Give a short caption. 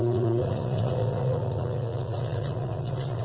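Electrolux LT15F top-load washing machine agitating a load of clothes. Its motor gives a steady hum throughout.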